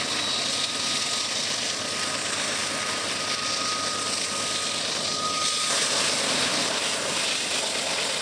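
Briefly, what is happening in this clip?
Heavy Canadian Pacific freight train passing close.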